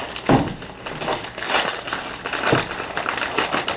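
A plastic mailer bag crinkling and rustling as it is handled and pulled open by hand. There is a sharp crack about half a second in, followed by continued crackly rustling.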